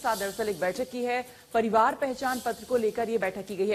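A woman speaking Hindi at a steady news-reading pace, with a short pause about halfway.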